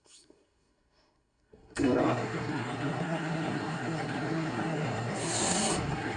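Metal lathe starting up suddenly about one and a half seconds in and running steadily with a low hum. It spins a chrome-plated steel rod cutoff for a facing cut, and a brief high hiss comes near the end.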